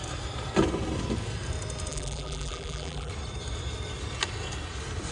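RC crawler's brushless motor (Castle 1412 3200KV on a Copperhead 10 ESC) whining faintly at crawl speed as the truck picks its way over rocks. A knock sounds about half a second in and a faint click comes near the end.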